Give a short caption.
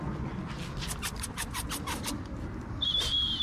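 A quick run of about eight sharp clicks.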